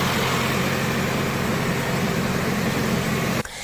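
Steady low engine hum under an even hiss, like a motor vehicle idling, which cuts off abruptly about half a second before the end.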